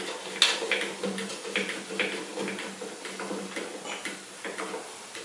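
A clamp being tightened to hold a deck bumper against a mower deck: a run of light, irregular clicks, about two to three a second, over a faint steady hum.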